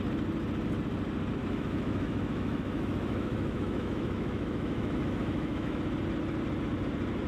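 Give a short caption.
Diesel engine of an SU42 diesel locomotive running steadily, a loud even drone that holds one pitch throughout.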